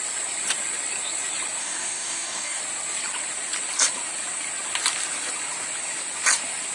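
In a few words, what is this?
eating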